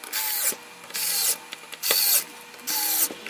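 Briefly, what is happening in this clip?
Cordless electric screwdriver driving 6-32 machine screws down into nylon lock nuts.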